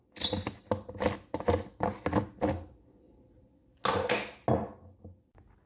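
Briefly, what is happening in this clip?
Plastic Magic Bullet blender cup and its screw-on parts being handled: a quick run of clicks and knocks from twisting and fitting.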